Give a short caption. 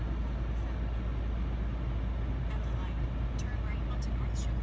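Road noise inside a moving car's cabin: a steady low rumble of engine and tyres on wet pavement, with faint scattered ticks.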